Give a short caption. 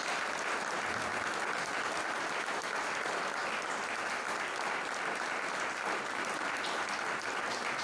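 Audience applauding.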